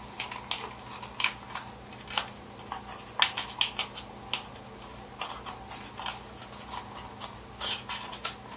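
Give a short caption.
Origami paper being folded and creased by hand: faint, irregular crinkles and crackles of the paper.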